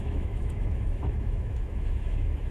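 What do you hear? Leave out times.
Passenger train running at speed, heard from inside the carriage as a steady low rumble of wheels on rails.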